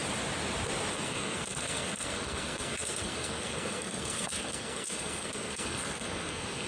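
Scattered light clicks and rustles of movement in leaves and brush, over a steady hiss.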